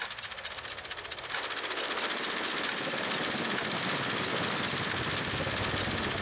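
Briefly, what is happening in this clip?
Flip-card alarm clock with its cards flapping over very fast in a dense clattering whir.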